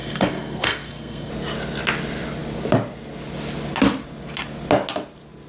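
Scattered clinks and knocks, about seven in all: a metal spoon tapping and scraping a small glass bowl of thick blended dressing, and a plastic blender cup being handled.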